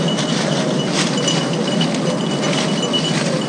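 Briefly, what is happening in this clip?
Outdoor ambience in bare woods.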